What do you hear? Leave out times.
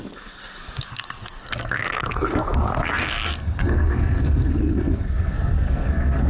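Thermal pool water gurgling and bubbling, heard underwater.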